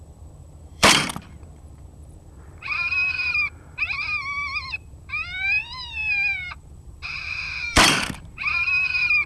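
A rifle shot about a second in, then a series of high, wavering yelps from the hit coyote. A second shot comes about seven and a half seconds in, and more short yelps follow.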